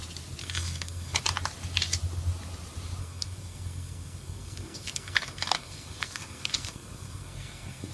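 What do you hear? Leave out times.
Sheet of origami paper being folded and creased by hand: short, crisp crackles and clicks in scattered clusters, over a faint low hum.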